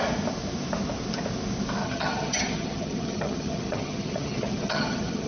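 Keyway broach being pressed dry through an aluminium pulley bore with an arbor press: irregular sharp clicks and snaps as the broach teeth cut, a few louder than the rest, over a steady low hum.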